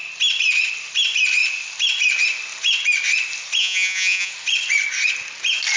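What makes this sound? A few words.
chopstick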